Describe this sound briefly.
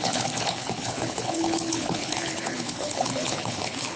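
Hot water pouring in a steady stream from a metal kettle into a plastic jug of coffee powder and sugar, making a dense, continuous splashing crackle.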